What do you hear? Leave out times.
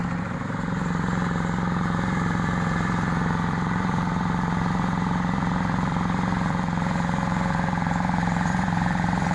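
Yanmar hand tractor's single-cylinder diesel engine running steadily while its rotary tiller churns a muddy, grassy rice paddy.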